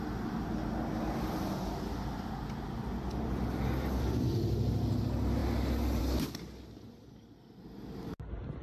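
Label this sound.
road traffic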